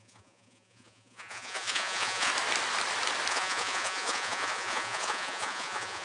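Crowd applauding, breaking out suddenly about a second in and keeping up steadily, easing off slightly near the end.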